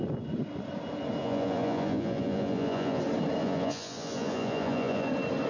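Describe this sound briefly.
Freight train passing close by.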